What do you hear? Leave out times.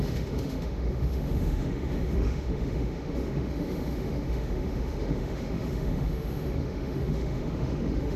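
Jayakarta Premium passenger train running along the line, heard from on board: the steady noise of the coach's wheels on the rails.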